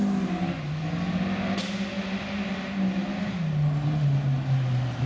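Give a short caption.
Renault R8 Gordini rally car's rear-mounted four-cylinder engine pulling hard, its note climbing and dropping in steps with the gear changes.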